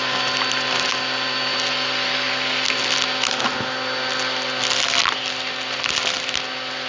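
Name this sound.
vacuum cleaner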